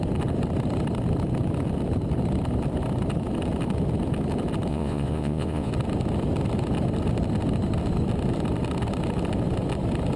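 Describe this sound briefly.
A motor scooter riding at road speed: steady, heavy wind rush over the mounted camera's microphone, with the scooter's engine running underneath.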